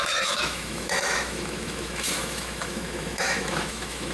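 Metal tongs tossing spaghetti and chicken in a steel sauté pan: bursts of wet scraping and stirring, with a few sharp clicks of the tongs against the pan, over a steady sizzle from the pan.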